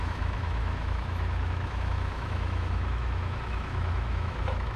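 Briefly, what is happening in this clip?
Ford Industrial 3000's 2.9-litre three-cylinder diesel engine running steadily under load while the tractor pulls a two-furrow mounted plough through the soil.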